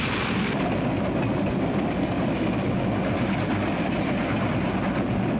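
Steam locomotive running at speed at night: a loud, steady rushing noise that dips briefly near the end.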